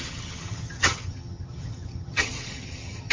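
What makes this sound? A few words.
hand tool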